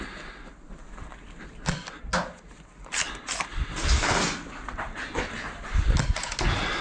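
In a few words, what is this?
blaster game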